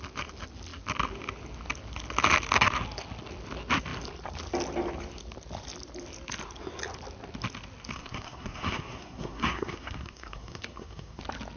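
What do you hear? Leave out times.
Eating by hand: fingers mixing and squishing rice with curry on a steel plate, with chewing and small wet mouth sounds in between.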